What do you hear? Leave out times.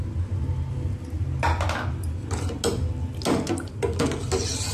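Steel ladle stirring milk and cooked rice in a stainless steel pan, clinking and scraping against the metal several times, over a steady low hum.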